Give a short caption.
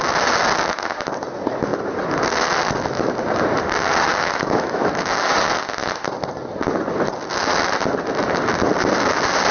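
Fireworks going off at close range: a continuous hiss thick with rapid crackling and frequent sharp pops.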